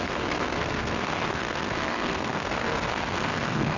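Steady rain falling on wet pavement.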